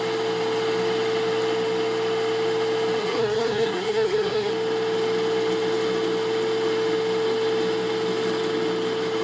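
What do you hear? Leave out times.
Benchtop metal lathe running under an aggressive turning cut, about a quarter inch off the diameter of a metal bar. It makes a steady whine with one strong tone over an even machining hiss.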